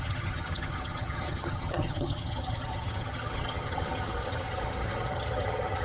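Low steady outdoor rumble with a single sharp thump about two seconds in, followed by a lighter knock.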